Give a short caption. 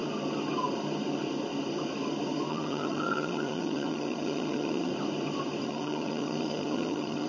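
Steady quiet room noise.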